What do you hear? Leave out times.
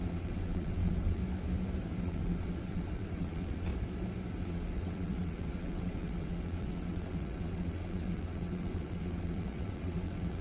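Ford Fiesta's engine running steadily, heard as a constant low hum from inside the cabin.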